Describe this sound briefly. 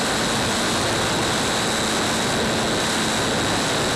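Super Cub aircraft in flight heard from an onboard camera: a loud, steady drone of motor and propeller under heavy wind rush, with a high steady whine.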